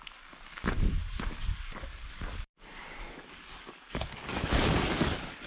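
Hikers' footsteps on a mountain trail, with scuffs and rustling of clothing and packs. The sound drops out briefly near the middle, and a louder rushing noise rises and falls near the end.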